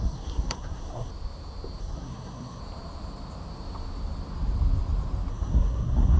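Wind rumbling on the microphone, growing stronger near the end, over a faint steady high drone of insects in the marsh grass. One light click about half a second in.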